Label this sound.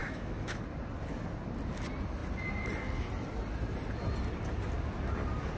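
bird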